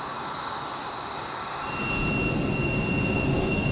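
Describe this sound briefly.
Turbine noise on a jet flight line: a steady rush with faint whine tones.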